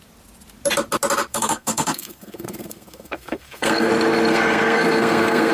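Metal clinking and clattering for a few seconds. Then a milling machine's spindle runs steadily with a twist drill boring into a metal motor bracket, a loud, even machine whirr that cuts off suddenly near the end.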